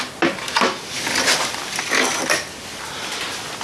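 A few light clicks and taps from handling a small plastic tub of linseed oil, sharpest in the first second and quieter after about two and a half seconds.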